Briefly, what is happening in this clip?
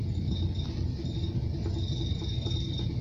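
Cabin running noise of a suburban electric train in motion: a steady low rumble with small rattles and clicks, and a thin high whine that keeps coming and going.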